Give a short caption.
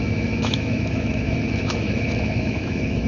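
Steady outdoor background rumble with a faint constant high-pitched tone through it and a few light clicks.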